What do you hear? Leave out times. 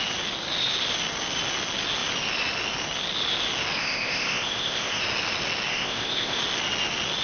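Hand-held concrete milling machine with a dust vacuum attached, grinding carpet adhesive and fibres off a cement screed floor. It makes a loud grinding noise over a high motor whine that wavers as the load changes, while it rests on the floor without being pressed down.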